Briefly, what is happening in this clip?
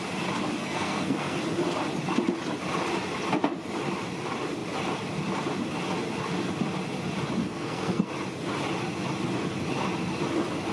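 State Railway of Thailand train running along the track: a steady rumble and rattle of the carriage and its wheels on the rails, with a few sharp clicks now and then.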